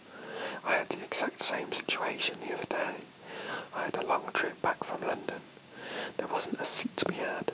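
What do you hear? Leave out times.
A man whispering, reading aloud in phrases with short pauses between them.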